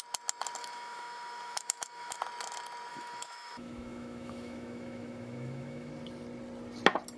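Knife cutting asparagus stalks on a stone countertop: a run of sharp knocks and snaps, in clusters. About three seconds in, this gives way to a steady low hum, with one sharp click near the end.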